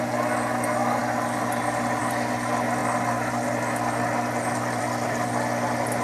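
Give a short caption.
Steady low hum of an aquarium's submersible filter pump running, with no change in pitch or level.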